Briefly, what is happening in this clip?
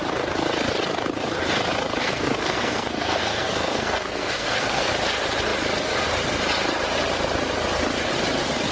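Air ambulance helicopter taking off: loud, steady rotor and turbine noise, with a thin high turbine whine over it.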